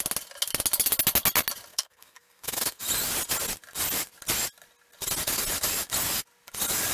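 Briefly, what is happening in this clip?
Cordless drill running in many short bursts with pauses between, boring holes into wooden square timber and driving screws into the wood.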